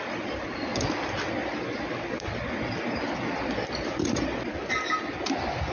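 Sand being worked in a steel casting drum with a metal scoop: a single sharp knock about three and a half seconds in over a low background, with a bird calling.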